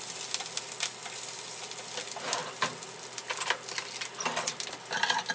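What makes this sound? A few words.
frying pan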